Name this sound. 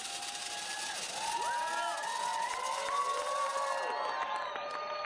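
gumballs pouring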